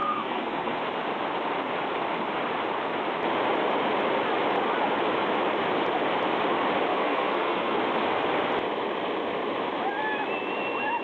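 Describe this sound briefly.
White-water river rapids rushing steadily and loudly over rocks.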